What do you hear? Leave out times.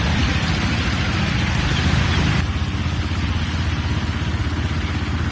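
Rain and water rushing over a flooded road, with vehicle engines running.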